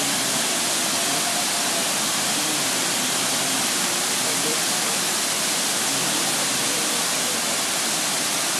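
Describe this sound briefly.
Large waterfall's steady roar of falling water: a dense, even rush that holds level throughout.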